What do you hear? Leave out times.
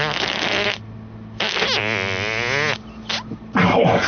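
Human farts.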